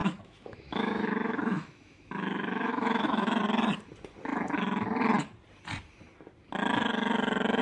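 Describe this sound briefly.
Pomeranian play-growling while tugging on a plush toy.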